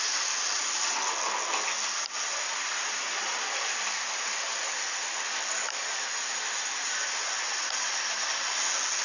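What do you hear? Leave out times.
Tyco Burlington Northern model diesel train running on the track.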